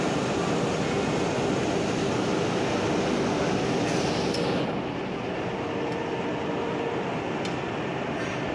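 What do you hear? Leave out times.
Steady loud din of woodworking machinery running in an exhibition hall, with a faint steady hum.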